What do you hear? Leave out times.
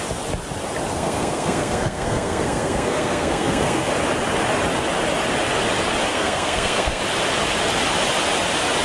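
Sea surf breaking and washing over a shallow rocky shore, a steady loud rush, with wind buffeting the microphone.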